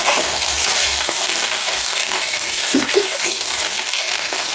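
Hot oil sizzling steadily in a pan as food deep-fries, with a dense crackle of small pops.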